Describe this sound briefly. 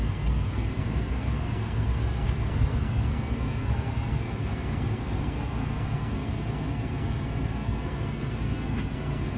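Steady low mechanical drone inside an ice-fishing vehicle's cabin, with a few faint clicks.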